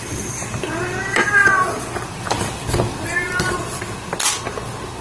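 A cat meowing faintly two or three times, each call rising and falling in pitch, with a few sharp clicks in between, the loudest about four seconds in.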